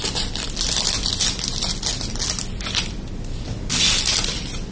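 Small plastic bags of diamond painting drills crinkling and rustling as they are handled and laid down, in irregular bursts.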